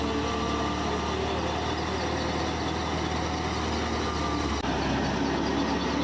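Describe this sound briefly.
Miniature model thresher running, driven by a toy tractor's small motor through a drive shaft.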